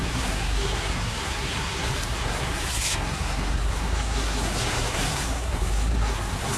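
Low rumble of a 2021 Ford Bronco's 2.7-litre twin-turbo EcoBoost V6 and its tyres, heard inside the cabin as the truck crawls into a shallow muddy water crossing. The rumble swells louder toward the end.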